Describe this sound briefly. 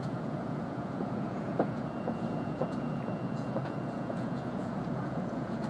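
Steady running noise of an N700-series Shinkansen train, heard from inside the passenger car, with a few faint clicks.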